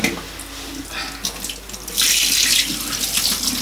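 A thump right at the start, then a kitchen tap running water from about two seconds in.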